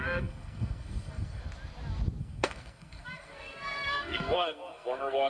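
Rumble on the camcorder microphone with a short shout early on, then a single sharp crack of a starting pistol about two and a half seconds in, starting a 200 m sprint heat. Voices over the stadium PA follow.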